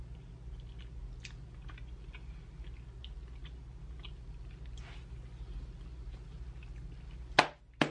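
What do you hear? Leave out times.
A person chewing a soft snack cake, with faint mouth clicks over a steady low hum in the room.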